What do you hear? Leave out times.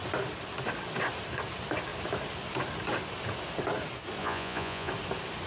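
Spatula stirring pea eggplants, shallots and garlic around a nonstick frying pan.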